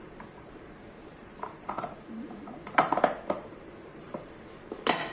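Hard plastic parts of a dish-soap dispenser clicking and knocking as its pump-top caddy is handled and pressed onto the liquid reservoir. There are a few light clicks, then a quick cluster of knocks about two and a half seconds in and one sharp knock near the end.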